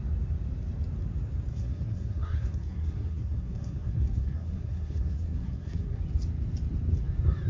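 Wind rumbling on the microphone, a steady low buffeting, with two brief faint calls, one about two seconds in and one near the end.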